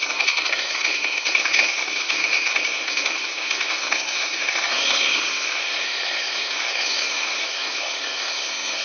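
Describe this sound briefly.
Axial SCX10 Honcho RC crawler's electric motor and drivetrain running with the wheels off the ground: a steady gear whine with a fast, even rattle from the front axle, which is jumping for a reason the owner cannot find.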